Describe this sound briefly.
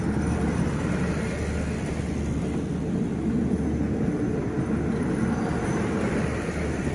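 Passenger coaches of an express train rolling past along the platform: a continuous rumble of wheels on rails over a steady low drone.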